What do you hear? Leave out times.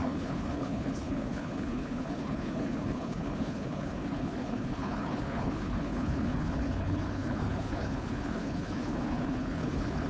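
KiHa E130 diesel railcar running, heard first as a loud steady engine hum inside the car.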